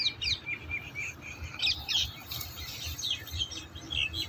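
Small birds chirping: many short, high chirps, some falling in pitch, scattered throughout, over a low steady rumble.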